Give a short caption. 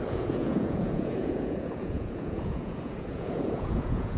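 Ocean surf breaking and washing up close by, rushing water that swells and eases with each wave, with wind buffeting the microphone.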